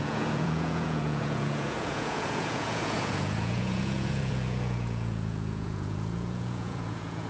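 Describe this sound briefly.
Nissan Skyline R32 driving slowly past at low revs.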